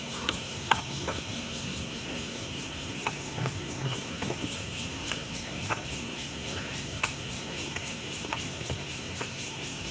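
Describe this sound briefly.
A steady chorus of insects: a high-pitched, rapidly pulsing trill with scattered faint clicks.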